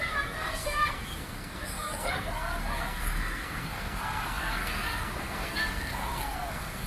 Fuxing Park, Beitou District, Taipei City - play
Beitou District, Taipei City, Taiwan, 5 October 2012, 16:37